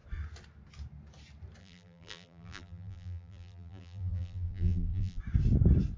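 Paintbrush stroking chalk paint onto a wooden bed post, about three quick strokes a second. A low rumble swells over the last two seconds and is the loudest sound.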